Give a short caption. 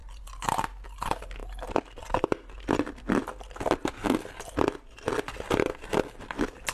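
Hard ice cubes being bitten and chewed close to a lapel microphone: continuous loud, irregular crunching and cracking.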